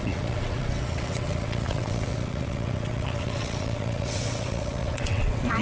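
Steady low engine hum, unchanging throughout, with a brief bit of voice at the very start.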